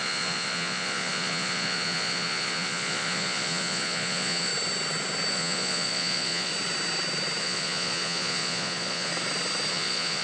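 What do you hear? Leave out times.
Small turbine helicopter running on the ground as its engine spools up.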